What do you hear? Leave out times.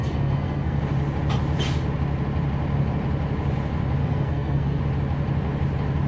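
Inside a NABI 40-SFW transit bus, its Cummins ISL9 straight-six diesel running steadily with a low drone, plus cabin and road noise. A few brief clicks or rattles stand out now and then.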